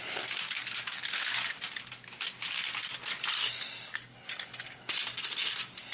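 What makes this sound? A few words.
aluminum foil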